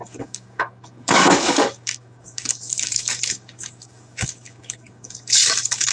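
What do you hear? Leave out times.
Upper Deck hockey card packs and their box being torn open by hand: several short bursts of tearing and crinkling wrapper.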